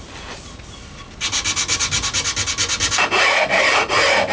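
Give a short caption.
Sandpaper rubbed by hand along the chamfered edge of a wooden cutting board, in runs of quick strokes with short pauses: the final fine-grit sanding.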